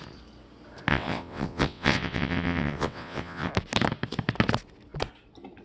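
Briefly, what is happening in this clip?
A handheld phone being picked up and handled.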